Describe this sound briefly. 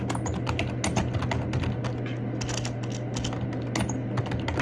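Typing on a computer keyboard, heard through a video call.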